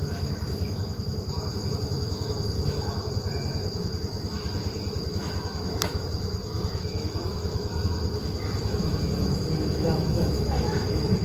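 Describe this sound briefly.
Steady, high-pitched insect chirring from crickets, over a low, steady rumble.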